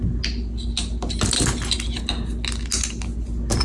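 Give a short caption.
Plastic LEGO pieces clicking and knocking at an irregular pace as they are handled and fitted together, with a few sharper clicks.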